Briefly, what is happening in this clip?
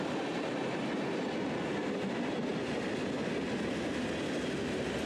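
Mixed freight train of autoracks, hoppers and tank cars rolling past at close range: a loud, steady rumble and clatter of steel wheels on the rails that never lets up.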